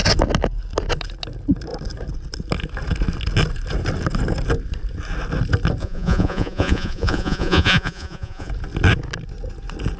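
Underwater sound picked up by a freediver's camera: a constant low rumble of water against the housing, with many irregular clicks and knocks.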